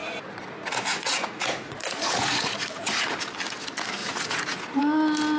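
Plastic packaging being handled and opened: a run of sharp clicks and crinkling rustles, loudest about two seconds in. Near the end a woman says a drawn-out "wow".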